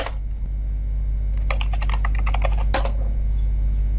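Typing on a computer keyboard: one keystroke just after the start, a quick run of keystrokes around the middle, then one sharper click about three seconds in, all over a steady low hum.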